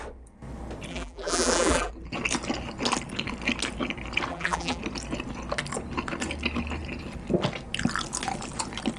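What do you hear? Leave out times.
Close-miked eating of creamy carbonara buldak stir-fried instant noodles: wet chewing and smacking.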